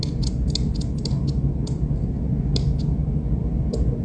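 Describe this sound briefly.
A run of small, sharp clicks.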